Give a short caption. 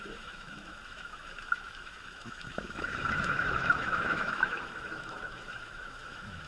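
Scuba diver breathing through a regulator.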